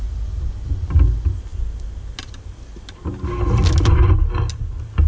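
Honeybees buzzing around an opened hive, over a low rumble of wind and handling on the microphone. A few sharp clicks and knocks come about two and a half to four seconds in, the loudest stretch.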